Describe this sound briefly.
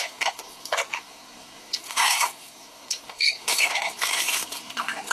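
Rapid, high-pitched, squeaky chatter: voices played fast-forward so that they sound chipmunk-like and no words can be made out.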